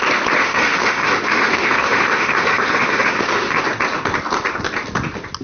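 Audience applauding at the end of a lecture, dying away near the end.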